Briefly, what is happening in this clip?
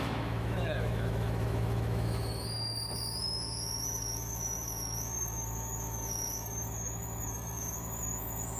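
Maserati Quattroporte's 4.2-litre V8 running at a steady idle as the car creeps onto an inspection lift, with a few knocks along the way.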